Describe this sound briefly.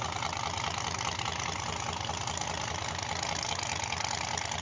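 Drag-race car's engine idling at the starting line with a steady, rapid pulse.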